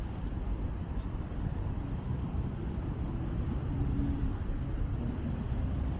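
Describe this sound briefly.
Road traffic: cars and buses running past with a steady low rumble.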